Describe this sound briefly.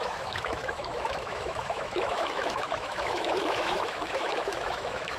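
River rapids rushing and gurgling close by, the noise swelling and easing.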